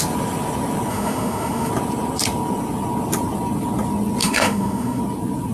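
A handful of small, sharp clicks and ticks, scattered irregularly, as foam adhesive dimensionals are picked and peeled off their paper backing sheet by hand. Under them is a steady low room hum.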